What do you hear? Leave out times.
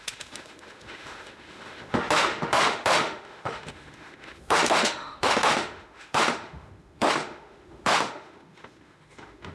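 Gunshots fired in a USPSA practical-shooting stage.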